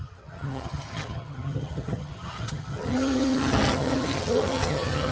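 Snowmobile engine running hard at high revs as the sled climbs the hill close by. The steady engine note comes in loudly about two and a half seconds in and rises slightly near the end.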